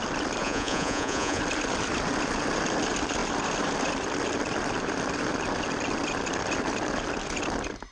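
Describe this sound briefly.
Small battery-powered Magic Tracks toy car motor running and the toy train rattling along plastic track, heard close up from the car itself.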